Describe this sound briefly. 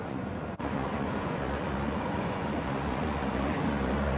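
Slow-moving cars passing on a street, with steady engine and tyre noise.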